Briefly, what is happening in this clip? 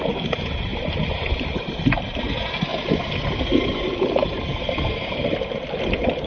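Water heard underwater through a snorkeler's camera housing.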